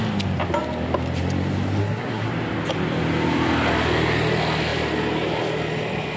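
Honda scooter engine running steadily, slowly fading, with a few light clicks about half a second to half a second in.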